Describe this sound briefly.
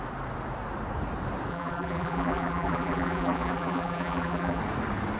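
Road traffic: cars and an articulated city bus driving past, a steady hum that grows slowly louder.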